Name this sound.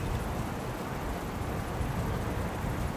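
car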